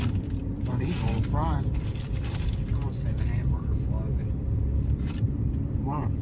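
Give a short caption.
Steady low rumble of a car's road and engine noise heard from inside the cabin while driving.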